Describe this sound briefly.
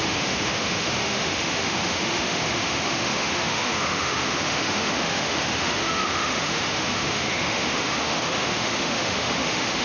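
Steady rushing and splashing of water from splash-pad fountain jets and the surrounding indoor water park.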